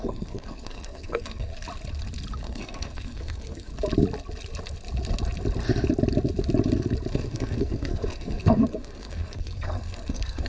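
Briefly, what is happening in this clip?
Water sloshing and rushing around a camera held underwater while snorkeling, a steady low wash with a few scattered knocks.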